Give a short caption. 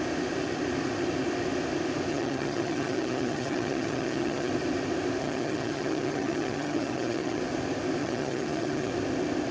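Water boiling in a glass electric kettle: a steady rushing noise of bubbles forming on the heating plate, with no change in level.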